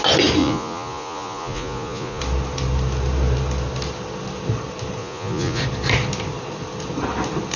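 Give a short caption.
Stainless steel saucepan and its lid clinking and clanking now and then over a steady faint hiss.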